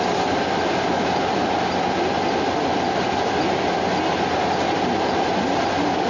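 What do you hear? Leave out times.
Diesel power-pack engines of a self-propelled modular transporter running steadily: a constant loud mechanical drone with a faint steady whine above it.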